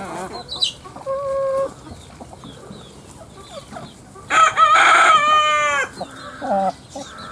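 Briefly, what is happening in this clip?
Chickens clucking in short calls throughout.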